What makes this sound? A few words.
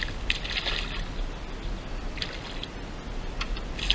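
fish splashing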